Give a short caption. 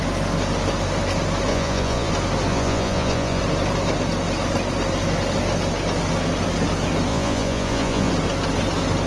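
A machine's engine running steadily with a low hum.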